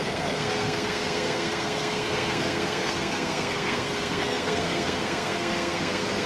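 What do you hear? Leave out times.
Steady rush of an artificial rock waterfall splashing onto stones, with faint voices under the water noise.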